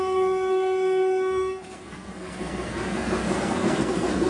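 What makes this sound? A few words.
train horn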